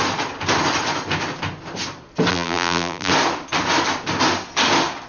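Jammed kitchen drawer being yanked and banged over and over, a quick run of knocks and bangs about two to three a second: a fish slice caught the wrong way round inside is stopping it from opening.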